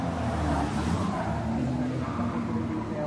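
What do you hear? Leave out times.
Race cars running past on a street circuit, their engines rising and falling in pitch several times as they go by, over a steady background of voices.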